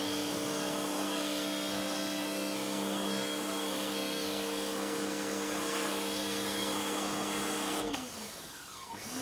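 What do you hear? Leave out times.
Electric pressure washer motor running with a steady hum and hiss of spray.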